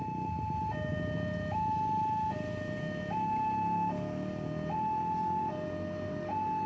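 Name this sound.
crossing alarm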